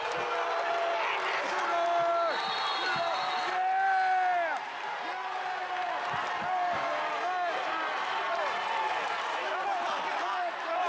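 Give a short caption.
Crowd of spectators at a basketball game shouting and cheering, many voices overlapping without a break.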